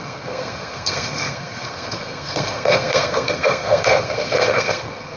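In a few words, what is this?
clothes iron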